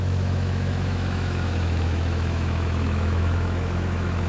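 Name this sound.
tractor engine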